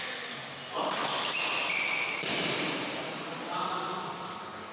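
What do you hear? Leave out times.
Doubles badminton play in a large indoor hall: rackets striking the shuttlecock and shoes on the court floor, under spectators' voices.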